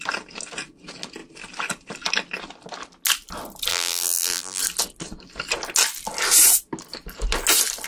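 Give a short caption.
Close-miked chewing and biting of a skewered fish-cake hot bar and spicy stir-fried noodles: a steady run of small wet clicks and crunches.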